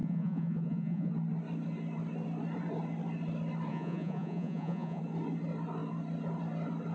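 Motorboat engine running with a steady low drone under a haze of water and wind noise. It is heard from an old camcorder tape played back through a laptop speaker.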